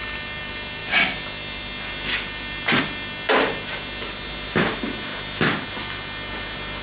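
A steel bar being lifted out of a bending jig clamped in a bench vice, knocking and clanking against the metal about six times at uneven intervals, over a steady electrical hum.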